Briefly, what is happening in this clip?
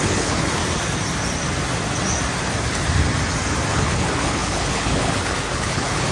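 Heavy tropical rain pouring steadily onto a road, mixed with the wet tyre hiss of motorcycles and cars passing on the flooded tarmac.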